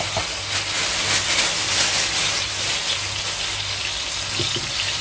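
Hot oil sizzling and crackling steadily under pieces of meat-stuffed tofu shallow-frying in a non-stick pan, over a low steady hum.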